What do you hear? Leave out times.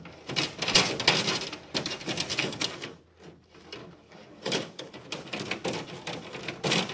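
Steel fish tape being fed off its plastic reel and pushed down inside a wall cavity, toward a hole in the bottom plate.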